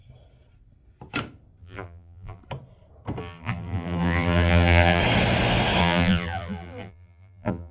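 Wooden strip knocking as it is set on a DeWalt miter saw, then the saw runs for about two and a half seconds, cutting the wood. Its blade then winds down with a falling whine, and a last knock comes near the end.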